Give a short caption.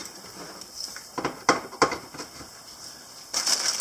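A plastic bag crinkling and rustling as it is handled.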